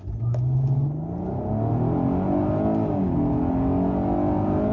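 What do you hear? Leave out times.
Mercedes CLS W219 engines under full-throttle acceleration from a standstill, heard from inside the car. The first is a CLS 350 CGI's 3.5-litre direct-injection V6, its note climbing and dropping back at each upshift. After a sudden cut, a CLS 500's 5.0-litre V8 pulls hard with a steadier, rougher note.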